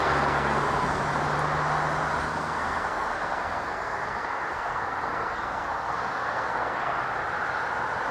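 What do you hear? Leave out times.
Freight train's last boxcars rolling past and fading away, leaving a steady wash of outdoor traffic noise.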